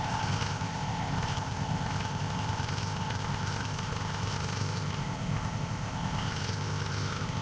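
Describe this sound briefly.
Motorela's single-cylinder motorcycle engine running steadily as the passenger tricycle drives along the road. A thin, steady high whine sits above the engine note for most of the time.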